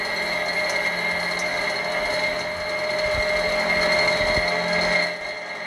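A steady mechanical whirring with a high whine in it, starting abruptly and dropping slightly in level near the end.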